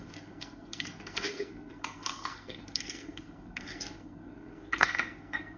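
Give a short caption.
Eggs cracked against the rim of a plastic blender jar: faint clicks and taps as the shells break and are pulled apart over the jar.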